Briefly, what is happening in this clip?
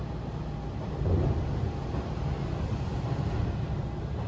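Hanshin Railway train running, heard from inside the carriage: a steady low rumble with a faint steady whine.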